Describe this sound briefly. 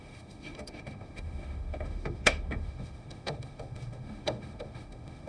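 Irregular small clicks and taps of a small insulated screwdriver working terminal screws, and wires being pushed into a receiver module's screw terminals.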